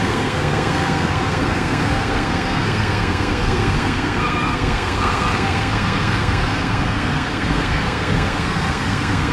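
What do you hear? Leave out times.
Diesel engines of heavy earthmoving machines, bulldozer and dump trucks, running steadily under load.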